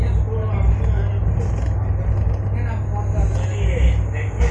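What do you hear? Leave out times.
Low, steady rumble of a slowly moving vehicle, with voices of people talking around it.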